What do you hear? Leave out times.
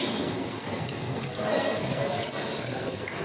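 Basketball being dribbled and bounced on a gym court, under a steady hubbub of crowd and player voices echoing in a large hall.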